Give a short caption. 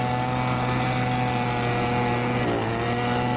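A chainsaw used for cutting the ice runs continuously.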